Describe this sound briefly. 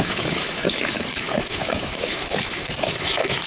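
Goats browsing and stepping through dry twigs close up: irregular crunching and snapping of the brittle twigs, many small sharp clicks.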